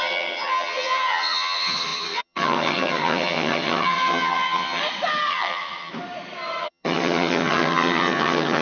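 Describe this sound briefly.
Basketball game in a gym: the ball bouncing on the hardwood floor, short high squeaks, and players and spectators calling out, echoing in the hall.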